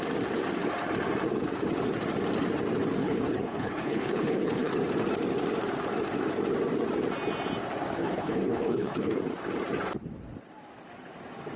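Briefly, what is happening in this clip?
Steady rumble of wind on the microphone over the drone of a river launch's engine, heard from aboard a moving vessel.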